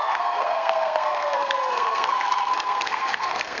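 A live audience applauding and cheering, with long drawn-out cries from the crowd that die away about three and a half seconds in.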